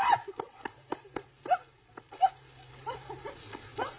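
A dog barking in short, sharp yaps, roughly one or two a second, mixed with a few sharp clicks, over a low steady hum that comes in about a second in.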